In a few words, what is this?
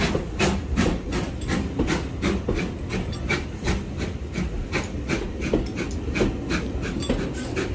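steam train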